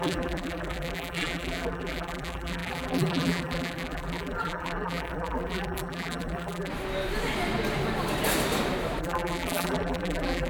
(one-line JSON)
{"title": "Airport Marrakesch-Menara - security zone", "date": "2014-03-01 10:55:00", "description": "security zone, before the checks\n(Sony D50, OKM2)", "latitude": "31.60", "longitude": "-8.03", "timezone": "Africa/Casablanca"}